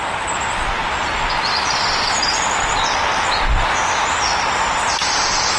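Steady outdoor background hiss of a quiet wood, with a dull low bump about three and a half seconds in and a single sharp click about a second later.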